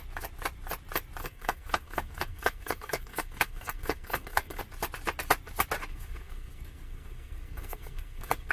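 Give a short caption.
Tarot deck being shuffled by hand.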